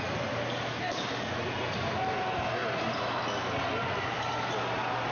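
Futsal game on a wooden gym court: many voices of players and spectators calling out in an echoing hall, with the ball being kicked and shoes squeaking on the floor a few times.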